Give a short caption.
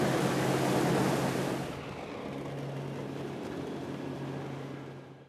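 Mercury 90 four-stroke outboard running steadily on an aluminum boat under way.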